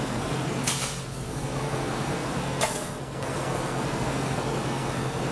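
Steady loud roar of a glassblowing studio's burners and fans with a low hum, broken twice by a sharp metal click about two seconds apart as the blowpipe and tools work at the steel bench.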